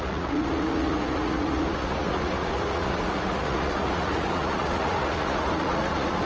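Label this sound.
truck engine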